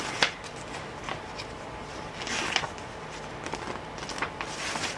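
Light handling noises: scattered small clicks and a few brief soft rustles as a cosmetics package is turned over in the hands.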